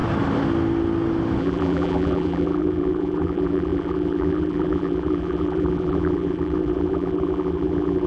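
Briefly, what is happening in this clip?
Motorcycle engine, a 250 bored out to 288 cc with an oversized carburettor, cruising steadily at highway speed during its break-in, with wind rumbling on the microphone.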